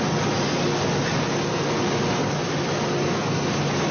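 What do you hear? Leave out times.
Steady machinery noise of a plastic-bottle production line: a conveyor running gallon jugs through an in-line leak tester, an even hiss over a low hum.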